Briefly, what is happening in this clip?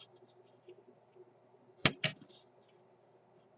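Small scattered clicks and taps of needle-nose pliers and a wire lead against the terminals of an old radio chassis.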